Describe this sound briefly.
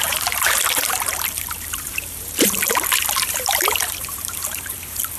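River water splashing and sloshing as a boy wades forward and pushes himself down into it to float, in two bouts.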